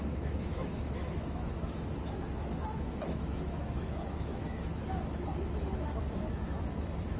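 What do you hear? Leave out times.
Cicadas droning in a steady, unbroken high-pitched chorus, with a steady low rumble underneath.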